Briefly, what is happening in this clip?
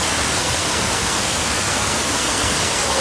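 Fountain with dozens of vertical water jets falling back into its basin: a steady, dense splashing rush of water.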